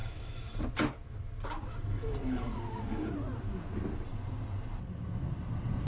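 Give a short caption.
Sunrise Express sleeper train running, heard inside the carriage: a steady low rumble of wheels on rail and body noise.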